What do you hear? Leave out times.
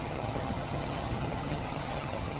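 Parked fire engine's diesel engine idling: a steady, loud rumble.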